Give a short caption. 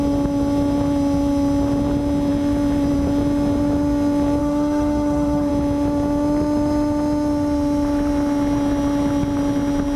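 Electric motor and propeller of a small FPV aircraft in steady powered flight, heard as one steady buzzing drone whose pitch wavers slightly, over a rumble of wind.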